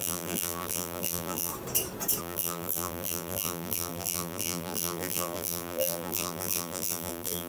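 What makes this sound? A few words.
spatula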